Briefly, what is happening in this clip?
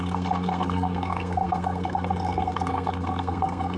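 Keurig single-serve coffee maker brewing: a thin stream of coffee trickles and splashes into a ceramic mug over the machine's steady hum. The brewer only trickles, a fault the owner can't explain.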